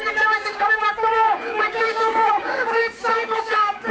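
A man's race commentary, spoken continuously, with crowd chatter underneath.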